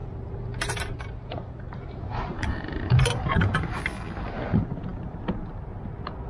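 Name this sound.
canoe gear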